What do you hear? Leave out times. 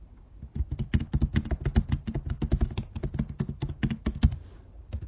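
Typing on a computer keyboard: a few scattered keystrokes.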